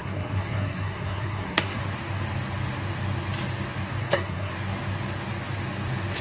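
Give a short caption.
Chef's knife striking a plastic cutting board while chopping tomato, garlic and spring onion: sharp knocks in scattered clusters.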